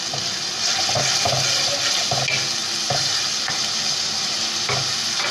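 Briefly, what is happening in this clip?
Finely chopped onions sizzling in hot oil in a metal karahi, with a wooden spatula stirring and scraping them around the pan in irregular strokes. A steady frying hiss runs under the scrapes.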